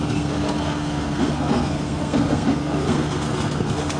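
A car engine idling with a steady low hum, under faint murmuring voices of people nearby.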